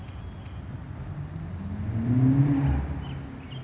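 A motor vehicle passing by, its engine and road sound swelling to a peak about two and a half seconds in and then fading.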